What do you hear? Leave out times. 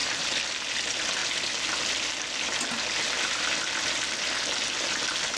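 Chicken wings frying in a pan of hot oil: a steady, dense sizzle, with a couple of brief clicks.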